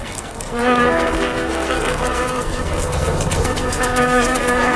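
Ammophila sand wasp buzzing its wings: a steady, even drone that starts about a second in and carries on, dipping briefly midway.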